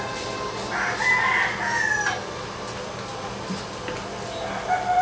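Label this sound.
rooster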